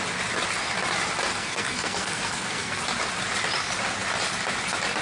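Steady hiss of rain falling, with scattered small taps and clicks throughout.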